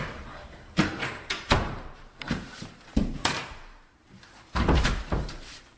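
An interior door being banged and handled: a run of knocks and thuds, then a heavier, deeper bang about four and a half seconds in.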